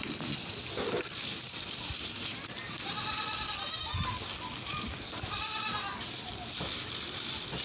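Goats bleating: a wavering bleat about halfway through, and a shorter one about two seconds later.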